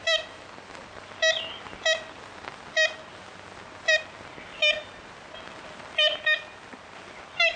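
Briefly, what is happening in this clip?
Ivory-billed woodpecker giving its nasal, tin-horn-like 'kent' calls.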